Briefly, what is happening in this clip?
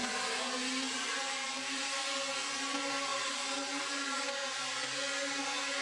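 Electric 775 DC motors spinning propellers, a whirring whine with a hiss of rushing air.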